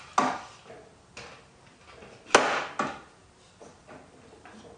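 A few separate metal knocks and clanks from hands working at a steel generator frame and its jack stands, the loudest and sharpest about two and a half seconds in, with lighter taps after it.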